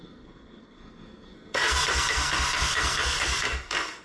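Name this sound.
ATV engine starter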